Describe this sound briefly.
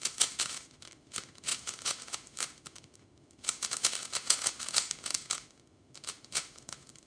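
Plastic 3x3 speed cube being turned fast by hand: rapid bursts of clicking layer turns, broken by short pauses between the bursts.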